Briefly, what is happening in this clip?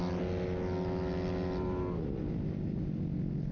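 Yamaha Mio J automatic scooter's single-cylinder engine, bored out to 150 cc, racing at full throttle, heard from on board.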